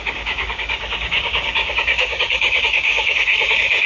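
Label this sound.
model locomotive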